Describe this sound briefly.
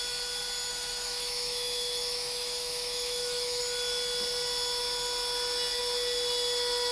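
Trim router with a 1/4-inch upcut spiral bit running at speed while it routes a slot along the edge of a wooden panel: a steady high motor whine.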